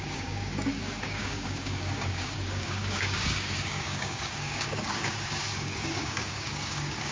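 Small diesel engine running steadily, driving a rotating drum that roasts crackers in hot sand. A few light clicks and scrapes sound over the hum.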